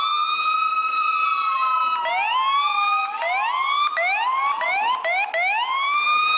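Several police car sirens sound at once. They wail in slow rising and falling sweeps, switch to a quick repeated yelp of two or three sweeps a second for about three seconds in the middle, then rise back into the wail, with one steady tone held underneath throughout.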